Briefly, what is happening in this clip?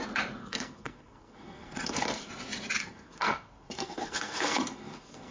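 Small cardboard box and its folded card inner packaging being opened and pulled apart by hand: irregular rustles, scrapes and sharp snaps of card.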